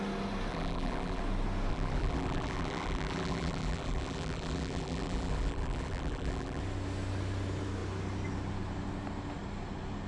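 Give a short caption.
Class 172 Turbostar diesel multiple unit running into the station and drawing to a stop. The wheels and underfloor diesel engines grow louder as it approaches, with thin wavering squeals as it slows.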